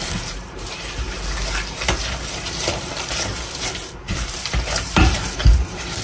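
Silicone spatula stirring and scraping a thick, sugary coconut dough against a stainless steel pot, a soft continuous scraping. Two light knocks come about five seconds in.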